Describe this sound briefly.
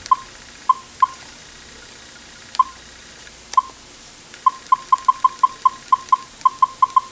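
Canon PowerShot ELPH 170 IS camera's button-press beeps as its menu is scrolled.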